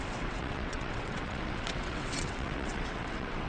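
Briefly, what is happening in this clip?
Wind buffeting the camera microphone, a steady low rumbling rush that rises and falls unevenly. A few light clicks come from climbing gear being handled.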